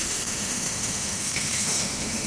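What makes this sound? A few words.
frying pan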